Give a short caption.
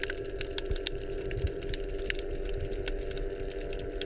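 Underwater sound picked up by a camera: a steady engine-like drone with a constant low hum, and scattered sharp clicks and crackles throughout.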